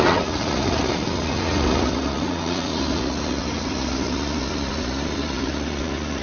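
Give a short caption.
Wood-Mizer LT15 portable band sawmill running steadily under load, its engine driving the band blade through a six-inch ponderosa pine cant to cut 1x6 boards.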